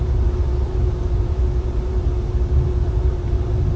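Steady low rumble of a car heard from inside the cabin while driving, with a faint steady hum running under it.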